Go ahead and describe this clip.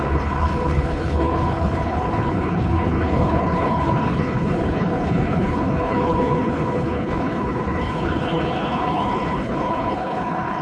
Accordeonist playing inside metro station Móricz Zsigmond, Budapest
Accordeonist Ádám Móser playing inside metro station Móricz Zsigmond, Budapest (HU) while rumbling trams are passing over. Recorded in ms-stereo with the Audiotechnica BP4029 and a Zoom F8 field mixer.
If you need more material from this recording session, send me a message.